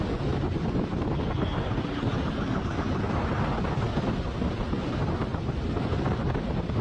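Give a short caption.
Wind buffeting the microphone of a motorcycle moving at speed, with the motorcycle running underneath as a steady rush of noise.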